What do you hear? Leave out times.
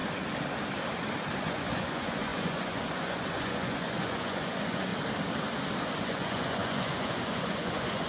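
Mountain creek rapids rushing over rocks.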